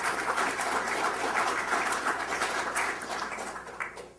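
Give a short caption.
Audience applauding.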